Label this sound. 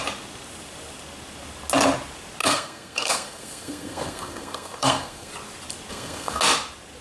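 object handling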